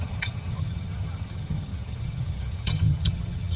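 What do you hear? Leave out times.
A few sharp slaps of a beach volleyball being played during a rally.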